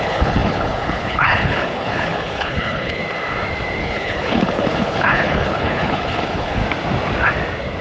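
Bare feet crunching into deep snow, three short steps a couple of seconds apart, over a steady rumbling background noise.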